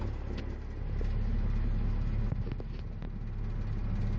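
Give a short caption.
International 4900 dump truck's DT466E inline-six diesel engine idling steadily at about 750 rpm.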